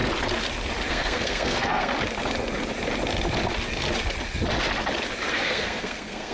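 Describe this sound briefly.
Wind buffeting the camera microphone on a fast mountain-bike descent, with the Pivot Switchblade's tyres running over dry, loose dirt and the bike rattling and knocking over bumps.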